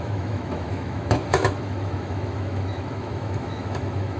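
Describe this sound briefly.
Glass pot lid clinking against the rim of a steel pan as it is set partly closed.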